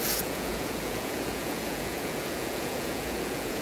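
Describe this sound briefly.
Steady rushing of a shallow river flowing over stones, with a few sharp knocks and snaps of dry sticks being handled.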